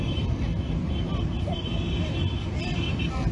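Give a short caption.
Steady low rumble of outdoor street noise, with passing road traffic and scattered voices of people talking in the background.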